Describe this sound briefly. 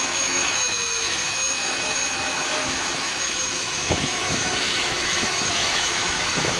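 Align T-REX 450SE v2 electric RC helicopter hovering: a steady high whine from its motor and gears, with rotor blade noise.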